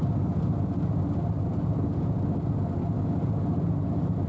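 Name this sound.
engine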